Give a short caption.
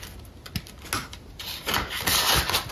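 Hands turning the plastic pouch pages of a ring binder and handling paper banknotes.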